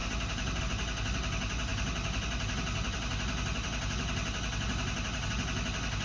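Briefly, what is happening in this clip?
Ford 6.0 Powerstroke V8 diesel turning over on the starter without firing, a steady even cranking: a crank-no-start with no oil pressure building.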